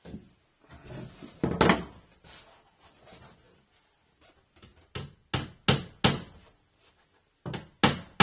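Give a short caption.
Hammer driving small nails into a wooden panel: scattered single blows.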